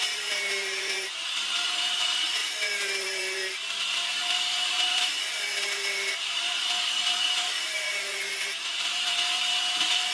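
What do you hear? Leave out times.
Handheld angle grinder with a thin cut-off disc cutting notches into the spine of a bearing-steel machete blade. The motor whine steps down in pitch and back up again and again, as the disc bites into the steel and eases off, over a steady grinding hiss.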